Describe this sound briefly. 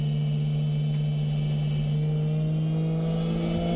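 BMW E30 325is's 2.5-litre straight-six heard from inside the cabin while lapping a track.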